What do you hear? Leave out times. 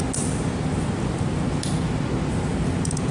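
Hand ratchet clicking in three short bursts of rapid ticks, backing out the 8 mm injector hold-down bolts on a 6.7L Cummins diesel head, after two single metal clicks.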